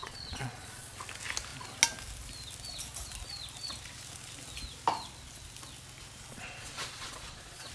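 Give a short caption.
Chicks peeping: runs of short, high, falling chirps repeated throughout, with a few sharp clicks in between.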